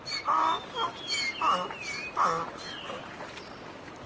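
Donkey braying: a run of honking calls about every half second that grow fainter and stop about two and a half seconds in, leaving the trickle of a shallow stream.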